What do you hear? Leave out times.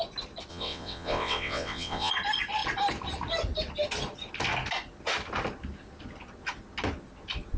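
Wire dog crate rattling and clinking as its door latch is worked from outside and the door comes open.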